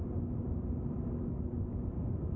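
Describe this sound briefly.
Jet ski engine running at a steady cruising speed: an even drone that holds one pitch, over a continuous rush of wind and water spray.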